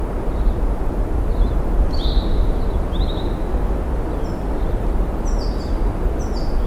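Outdoor ambience: a steady low rumble of wind-like noise with small birds chirping, short falling chirps coming in a few clusters.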